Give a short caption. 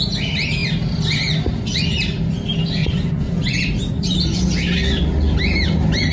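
Many caged parakeets and cockatiels chirping and squawking all at once, a dense overlapping chatter of short high calls, over a low rumble.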